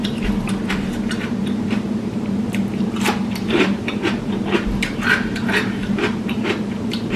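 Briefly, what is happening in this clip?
A person chewing and biting boiled vegetables close to the microphone: a run of small wet clicks and crunches. A few sharper clicks stand out.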